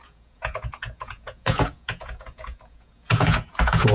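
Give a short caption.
Typing on a computer keyboard: irregular runs of keystrokes.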